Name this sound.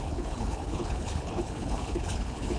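stationary engine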